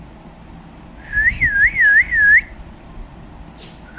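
A high warbling whistle, its pitch wavering quickly up and down, sounded for about a second and a half, then starting again near the end.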